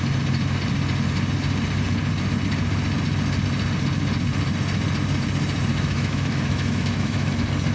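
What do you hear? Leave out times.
Fortschritt E512 combine harvester's diesel engine running steadily while the machine cuts grain.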